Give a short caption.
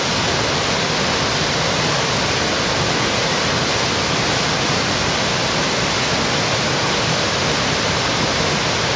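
Waterfall cascading down a rocky gorge: a steady, even rush of falling water.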